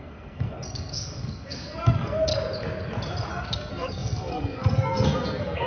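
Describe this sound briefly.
Basketball bouncing on a sports-hall floor.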